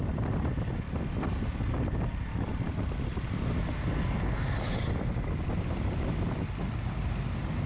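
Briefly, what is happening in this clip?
Hino Ranger truck's diesel engine running as the truck drives past close by, over a steady low road rumble.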